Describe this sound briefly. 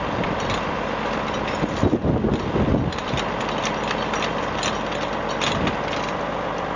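Volvo crane truck's diesel engine running steadily, swelling louder at times.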